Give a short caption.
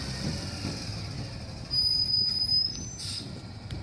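Autocar ACX garbage truck with a McNeilus ZR automated side-loader body, its natural-gas engine running, with short brake squeals and air-brake hiss as it stops at the carts. Several loud bangs come as the arm slams carts against the hopper to empty them.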